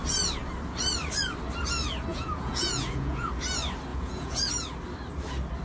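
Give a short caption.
A small animal's high-pitched cries.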